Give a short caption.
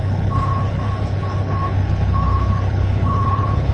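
A semi-truck's diesel engine running while it reverses, with its backup alarm beeping steadily.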